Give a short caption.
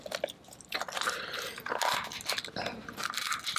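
Close-miked eating: wet chewing and biting of sauce-coated seafood.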